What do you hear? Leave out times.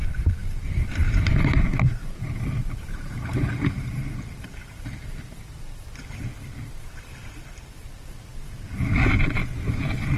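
Kayak being paddled: paddle strokes through the water and water splashing against the plastic hull. The sound comes and goes.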